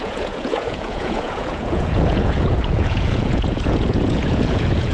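Fast-flowing river water rushing over shallow riffles, with wind buffeting the microphone as a low rumble that grows louder from about one and a half seconds in.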